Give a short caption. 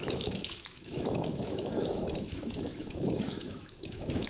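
Uneven wind rumble on the microphone from riding a bicycle along a dirt trail, with many small clicks and rattles from the bike and its tyres on the rough ground.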